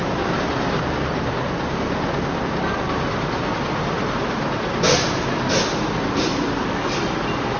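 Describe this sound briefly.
Daewoo BH115 bus's diesel engine idling steadily.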